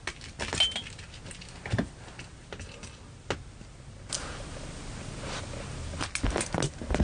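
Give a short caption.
A cat batting at and pouncing on a small feathered toy on carpet.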